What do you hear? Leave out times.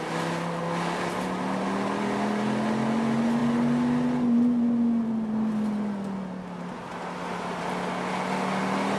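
Dodge Viper X10's V10 engine heard from inside the cabin on a hard track lap.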